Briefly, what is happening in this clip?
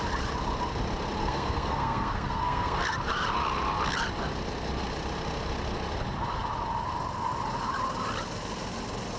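Go-kart engine running steadily at race pace, heard from onboard the kart, with other karts nearby.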